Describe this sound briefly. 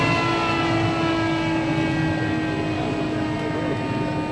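Scale model Speed Canard's fuel-burning engine and propeller droning in flight as the model passes overhead.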